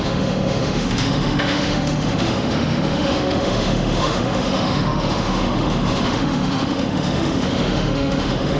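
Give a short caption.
Fishing boat's engine running, a steady mechanical drone with several held low tones, with a few light clicks from longline gear being handled.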